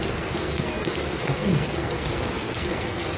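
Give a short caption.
Steady rain falling.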